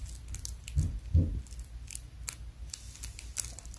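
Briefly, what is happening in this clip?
Foil trading-card pack wrapper crinkling and tearing open, with scattered light clicks and rustles as the cards are handled.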